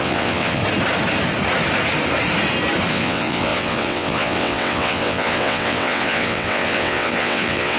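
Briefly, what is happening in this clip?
Freight train of covered hopper wagons rolling past, steel wheels clattering over the rail diamond crossing, with a few brief high wheel squeals.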